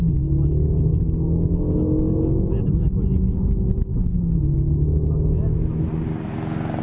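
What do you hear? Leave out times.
Renault Mégane R.S.'s turbocharged four-cylinder engine running hard on a racetrack, its pitch climbing and dropping with throttle and gear changes. The sound changes abruptly a few times as separate passes are cut together.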